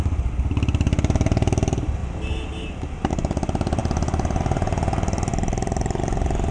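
Motorcycle engine running while being ridden, a fast steady pulsing. It eases off briefly around two seconds in, then a sharp click comes and the engine pulls again.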